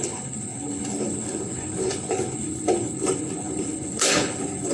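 Small clicks and taps of fingers handling a white strip on the sealing bar of a hand-press heat sealer, with one sharp, much louder click about four seconds in.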